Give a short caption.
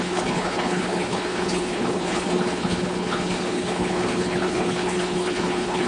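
Reef aquarium's water moving steadily, a continuous trickling and splashing of circulating water, over a steady low hum.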